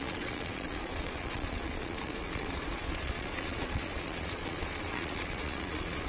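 Onion, tomato and ginger-garlic masala sizzling steadily as it fries in ghee in a pan on low heat.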